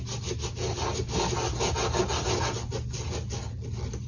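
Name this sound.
scraping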